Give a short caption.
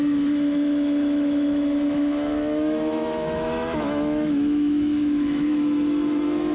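Kawasaki ZX-6R inline-four engine running loud at high revs under full throttle, its pitch climbing slowly through long pulls with a few brief breaks at gear changes.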